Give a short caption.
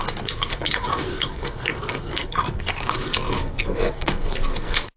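Close-miked eating: a person chewing and biting mutton curry and goat trotters (mutton paya) with rice, a steady run of irregular small mouth clicks and smacks.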